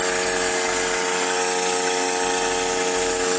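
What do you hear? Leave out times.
Motorized backpack mist sprayer running steadily while it sprays from its lance, a constant hum over a strong hiss of spray.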